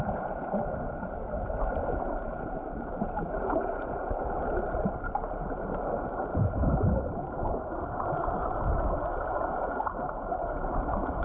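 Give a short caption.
Muffled underwater noise picked up by a camera submerged in a swimming pool: a steady rushing hiss of moving water, with occasional low thumps from swimmers moving nearby.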